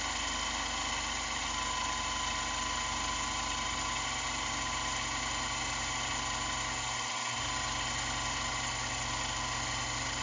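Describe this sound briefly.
Milling machine running a face mill across an aluminium block.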